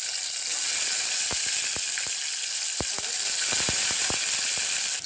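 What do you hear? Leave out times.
Shallots and curry leaves frying in hot sesame oil in a steel pot: a loud, steady sizzle with scattered crackling pops.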